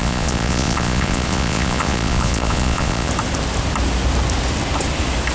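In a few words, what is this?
footsteps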